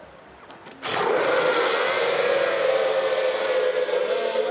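A field of Formula 2 race boats' Mercury outboard engines opening up to full throttle all at once about half a second in, at a standing start, then running together as a loud, steady drone.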